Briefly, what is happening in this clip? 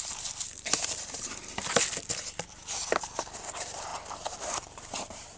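Plastic bubble wrap and paper wrapping crinkling and rustling as they are handled, with small knocks; the densest crinkling comes in two long spells.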